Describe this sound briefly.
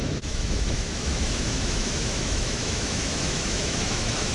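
Steady low road rumble inside a moving car's cabin.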